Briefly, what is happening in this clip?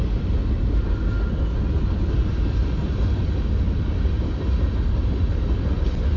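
Freight cars of a CN manifest train rolling past on the rails: covered hoppers and boxcars making a steady, loud rumble of wheels on track.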